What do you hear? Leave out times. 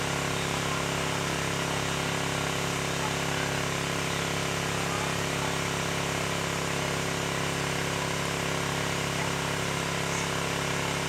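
A steady, unchanging mechanical drone: several held tones over a constant hiss.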